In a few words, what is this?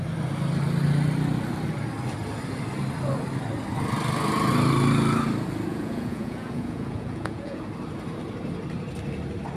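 traffic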